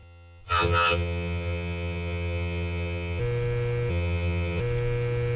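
Silence for about a second, then two sharp clicks followed by a steady electrical hum: a low buzz with faint higher tones held over it.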